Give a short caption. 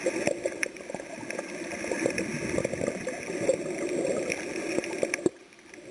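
Water gurgling and bubbling around an underwater camera.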